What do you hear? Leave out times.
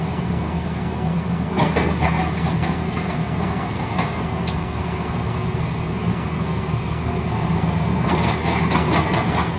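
Tata Hitachi excavator's diesel engine running steadily with a low hum while the boom and its hydraulic rock breaker move. Several short clusters of sharp knocks stand out along the way.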